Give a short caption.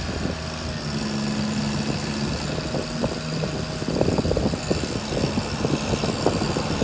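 Forestry bucket truck's engine and hydraulics running as the aerial boom is raised.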